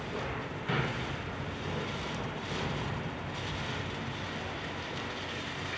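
Heavy demolition excavators' diesel engines running steadily, with a sudden loud impact about half a second in and smaller knocks after it as the bridge is broken up.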